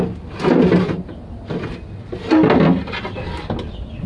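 Car door window glass scraping and sliding in its run channel and rubber seal as it is worked out of a bare door shell, in three rough strokes.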